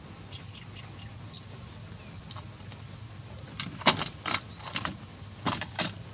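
A short run of sharp clicks and clatters of small hard objects, starting about three and a half seconds in and coming in two quick clusters.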